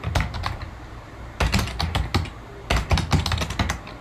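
Typing on a computer keyboard: runs of quick key clicks with short pauses between them, stopping a little before the end.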